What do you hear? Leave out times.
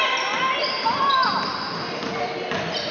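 A basketball bouncing on a hardwood gym floor during play, with voices calling out over it, echoing in a large gym.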